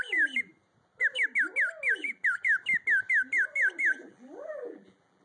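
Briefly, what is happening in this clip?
Water-filled bird-call whistle blown in bursts of warbling chirps.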